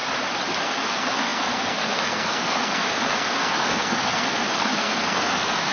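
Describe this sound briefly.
Shallow mountain stream running over rocks in a narrow gorge: a steady rush of water.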